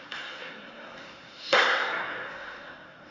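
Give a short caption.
Table tennis ball clicking off paddles and the table in several short rallies, each strike ringing on in the hall.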